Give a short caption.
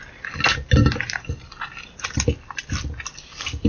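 Hands kneading and squeezing clear slime with mixed-in eyeshadow and sequins: irregular wet squishes and crackles, with occasional clinks against the glass dish.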